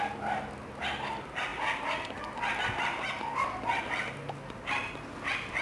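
A three-week-old Shiba Inu puppy whining and yipping in a string of short, high cries, about two a second.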